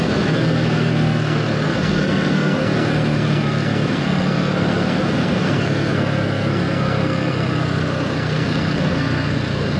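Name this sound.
motorcycle engine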